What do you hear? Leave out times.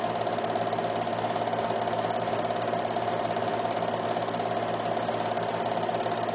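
Home-movie film projector running: a steady, unchanging mechanical whir with several held tones.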